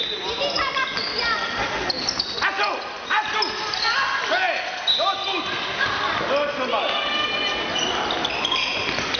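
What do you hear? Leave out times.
Handball game in a sports hall: the ball bouncing on the court floor amid children's shouts and calls, all echoing in the large hall.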